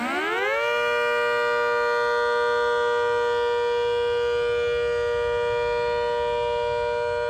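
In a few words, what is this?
siren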